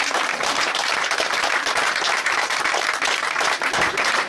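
Audience applauding: a dense, steady run of many people's hand claps.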